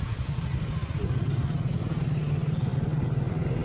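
Small motorcycle engine running steadily in traffic, with a low pulsing hum and road noise, getting a little louder about one and a half seconds in.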